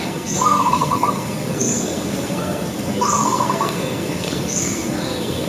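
Birds calling over a steady low background hiss: a short quavering note sounds twice, with short high falling chirps about every second and a half, and a falling run of notes near the end.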